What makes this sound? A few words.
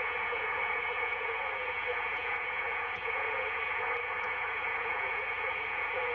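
CB radio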